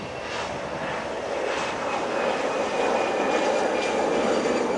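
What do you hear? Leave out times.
Airbus A320 jet engines at take-off thrust through the take-off roll, lift-off and initial climb: a steady roar with a high whine that slides slowly down in pitch.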